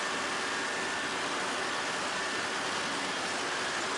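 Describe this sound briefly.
John Deere 5320 tractor's diesel engine running steadily under load, driving a John Deere 270 disc mower through the PTO while it cuts grass hay, with a steady hiss from the mower's spinning discs over the engine.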